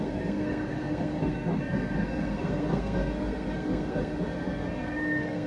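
Freight train of coal hopper cars rolling steadily past a grade crossing: continuous rumble and rattle of wheels on the rails, with a steady high tone over it. Heard from inside a car.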